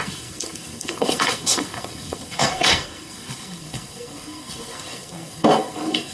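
A few scattered knocks and clicks over quiet room noise, the two sharpest close together about two and a half seconds in and another near the end.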